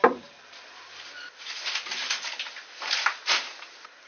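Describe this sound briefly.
Three quick knocks on a door.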